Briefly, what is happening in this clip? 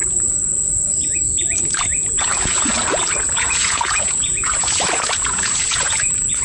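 Mangrove creek ambience. An insect drones steadily at a high pitch, and a bird gives quick runs of chirps several times.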